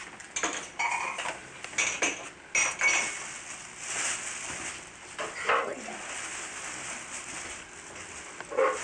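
A few scattered light clinks and knocks, about five over the stretch, some with a brief ring, over quiet room tone.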